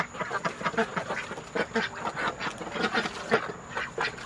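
Domestic ducks quacking over and over, short calls following one another several times a second.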